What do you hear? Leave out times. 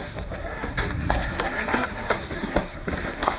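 Mountain bike rolling fast down a dirt and rock singletrack: a steady rush of wind and tyre noise with irregular clicks and knocks as the bike rattles over stones and roots.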